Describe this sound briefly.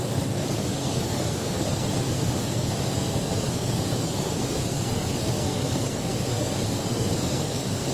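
Water rushing steadily over the spillway of a full lake as it overflows.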